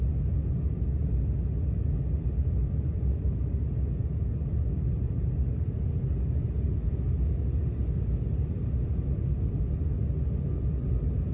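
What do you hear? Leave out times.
Cabin noise inside an Embraer 195 on approach: a steady low rumble of its turbofan engines and the rushing air.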